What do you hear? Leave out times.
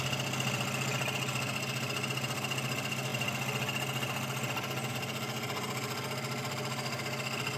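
Electric scroll saw running steadily as a small piece of wood is fed through its blade.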